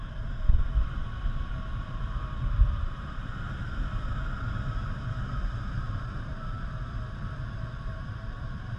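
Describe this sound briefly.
Steady rushing airflow noise in the cockpit of an ASK 14 motor glider gliding with its engine stopped, with low buffeting rumbles.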